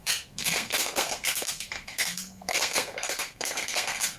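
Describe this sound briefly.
Plastic and foil packaging rustling and crinkling in irregular bursts of sharp crackles while items are handled and picked out of a gift box.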